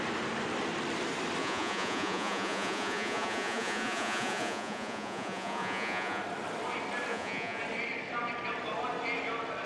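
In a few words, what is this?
race car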